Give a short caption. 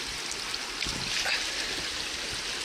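Mountain stream running, a steady hiss of water.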